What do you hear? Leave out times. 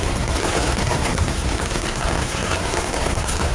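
Heavy rain falling steadily through a thunderstorm.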